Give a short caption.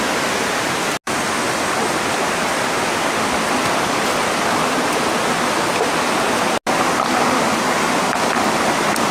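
Shallow rocky stream running steadily over stones, an even rushing of water with a few brief dropouts at cuts.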